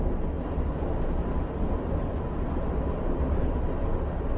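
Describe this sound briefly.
Steady drone of a coach's engine and tyres at highway cruising speed, heard from inside the driver's cab, heaviest in the low rumble, with a faint steady whine.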